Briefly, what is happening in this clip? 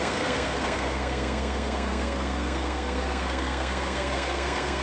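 Two-car KiHa 40 diesel railcar train pulling away from a station platform.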